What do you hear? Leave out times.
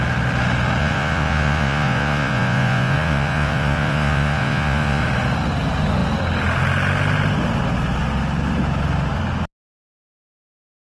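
Ford 3610 tractor's three-cylinder diesel engine revving up and labouring under heavy load, straining to drag a loaded sugarcane trolley through soft mud.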